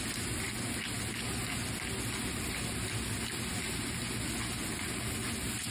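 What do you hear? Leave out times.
Diced ham and vegetables sizzling in a nonstick frying pan as a wooden spoon stirs them, with frequent light clicks and scrapes of the spoon against the pan.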